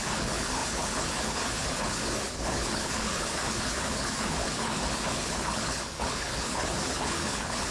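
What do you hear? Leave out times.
Commercial dishwashing machine running with a steady loud rush and hiss of spraying water.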